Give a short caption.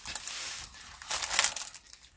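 Clear plastic film crinkling and rustling as a plastic-covered diamond painting canvas is handled and pressed flat, with sharp crackles.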